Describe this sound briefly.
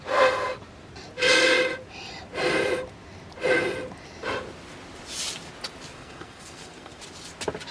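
A child blowing hard through a bamboo fire tube to kindle a wood cooking fire.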